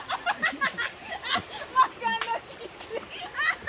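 Several people talking and calling out in short bursts over the steady rush of a shallow creek, with one sharp knock about halfway through.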